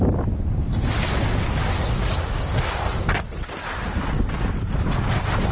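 Heavy wind buffeting the camera microphone during a fast ski descent, with the skis hissing and scraping over firm, wind-packed snow through the turns. The noise eases briefly about three and a half seconds in.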